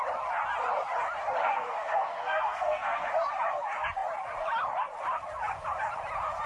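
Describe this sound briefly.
A pack of dogs barking and baying together, many overlapping calls without a break.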